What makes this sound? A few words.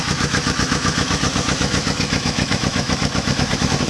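motorcycle engine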